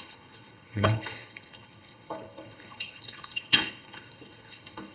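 Spatula stirring a watery chickpea and bell pepper stew in a pan, with water freshly added: liquid sloshing and dripping, with small scrapes and clicks of the spatula against the pan and one sharp knock a little before four seconds in.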